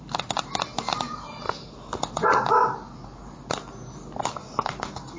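Keys of a Volkano smart TV remote's miniature QWERTY keyboard being pressed, many quick plastic clicks at an uneven rhythm as text is deleted and retyped. A short double call, like a small dog's yelp, cuts in near the middle.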